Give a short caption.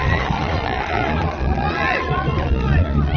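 Several voices shouting and calling out at once, overlapping throughout, over a steady low rumble.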